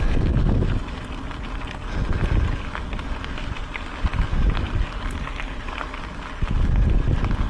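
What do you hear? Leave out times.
Wind buffeting the microphone of an action camera on a moving motorcycle, coming and going in irregular low rumbles over a steady rush of road noise.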